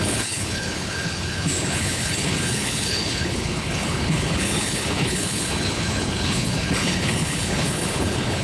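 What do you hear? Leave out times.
Coal train's cars rolling past with wheel squeal and rail noise.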